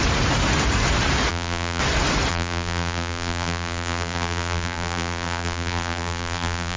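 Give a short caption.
Steady rain falling on water.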